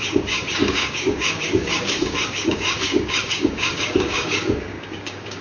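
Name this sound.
bicycle pump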